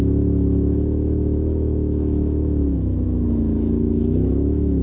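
Polaris RZR Turbo side-by-side's turbocharged twin-cylinder engine running while driving a dirt trail, holding a steady pitch, dropping about three seconds in and rising briefly near the end.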